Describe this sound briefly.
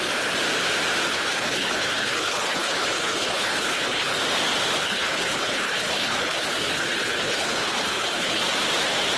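Freefall wind rushing over a skydiver's helmet-camera microphone, a loud steady roar.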